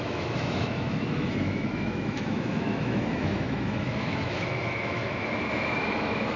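John Deere 8R 370 tractor's diesel engine and drivetrain running steadily under way, heard inside the closed cab, with a faint high whine over it. A single click about two seconds in.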